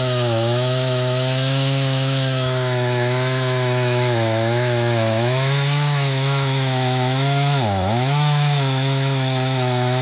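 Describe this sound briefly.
Two-stroke chainsaw cutting through a fallen tree trunk.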